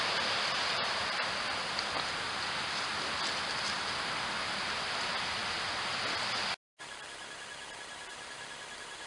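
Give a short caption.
Trail camera's own microphone at night: a steady hiss.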